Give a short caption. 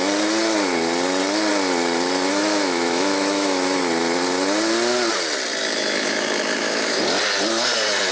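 Petrol two-stroke chainsaw cutting a felled birch, its engine speed rising and falling over and over as the chain bites and frees.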